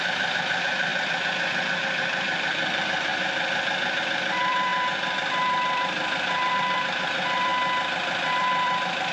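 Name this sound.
diesel engine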